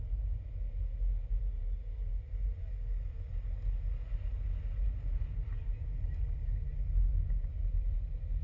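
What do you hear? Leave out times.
Low rumble of a car driving slowly through town streets, heard through a camera mounted on its bonnet.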